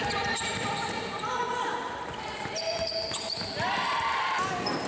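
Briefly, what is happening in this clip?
Indoor basketball game sounds in a large gym: a ball bouncing and sneakers squeaking on the court, with players' voices.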